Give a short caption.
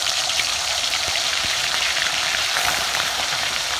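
Pomfret pieces going into hot oil in a kadai.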